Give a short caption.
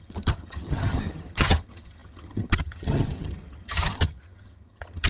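Short-handled hoe chopping into a heap of earth on a plastic sheet, breaking up clods.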